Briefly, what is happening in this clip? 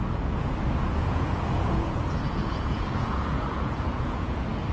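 City street traffic: cars and trucks driving past, a steady rumble of engines and tyres.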